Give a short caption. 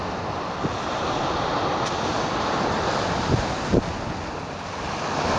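Lake Ontario waves breaking and washing over a rocky rubble shoreline.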